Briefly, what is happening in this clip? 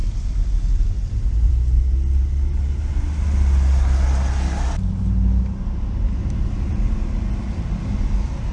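Traffic on wet city streets: a steady low vehicle rumble.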